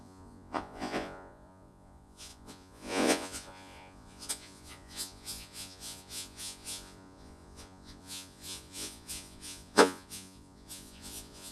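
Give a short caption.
Scattered light clicks and a brief rustle.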